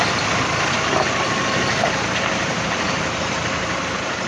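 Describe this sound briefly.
Steady vehicle noise.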